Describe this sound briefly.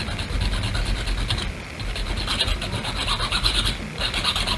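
Needle file scraping on a tiny buckle held in pliers: a run of quiet, uneven short rasping strokes as the buckle's corners are rounded off and it is thinned down.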